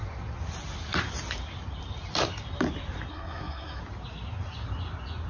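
A few sharp clicks and knocks as the hand pump's hose fitting is handled and pushed back onto the inflatable paddle board's air valve, after the air pressure in the board popped the hose off. The loudest click comes about half a second in and two more follow about a second later, over a steady low rumble.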